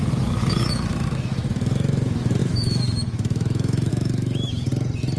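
A motorcycle engine running close by with a low, steady pulse, and a few short high chirps from caged birds over it.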